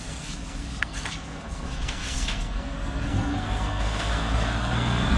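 A motor vehicle's engine running with a steady low hum, getting louder over the last two seconds.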